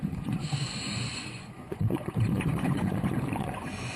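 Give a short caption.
Scuba diver breathing through a regulator underwater.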